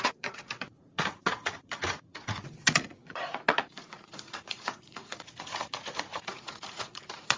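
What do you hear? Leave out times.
Aluminium soda cans and clear plastic organizer bins being handled and set down.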